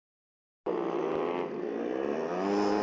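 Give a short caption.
A pack of speedway motorcycles racing, their single-cylinder engines running loud together and rising and falling in pitch through the bend.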